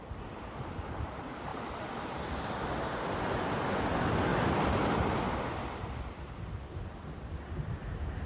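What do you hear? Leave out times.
Small surf breaking and washing up a sandy beach, rising and falling with each wave.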